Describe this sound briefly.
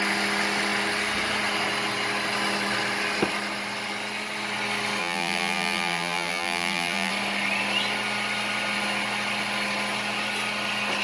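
Steady motor drone from a nearby concrete-block-making machine.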